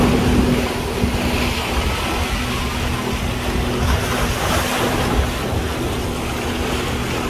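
Speedboat engine droning steadily under wind buffeting the microphone and the wash of sea waves.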